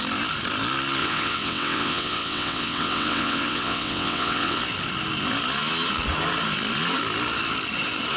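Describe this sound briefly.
Racing quad (ATV) engine at full race pace, heard from on board, its pitch rising and falling without pause as the throttle opens and closes and the gears change. A steady rushing hiss runs underneath.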